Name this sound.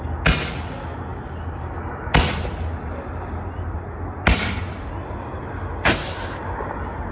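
Roman candle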